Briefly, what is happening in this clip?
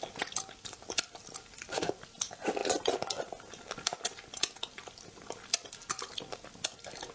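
Chopsticks clicking and scraping against a plate and a metal bowl while picking apart braised fish, with many short clinks, a few of which ring briefly. Chewing and mouth sounds of eating come in between.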